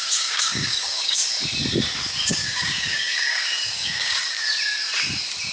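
Birds chirping in short, scattered high calls over a steady high-pitched hum, with a few soft low thumps.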